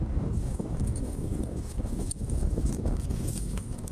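Metal snow chain links clinking and jangling irregularly as the chain is handled and untangled, over a heavy rumble of wind on the microphone.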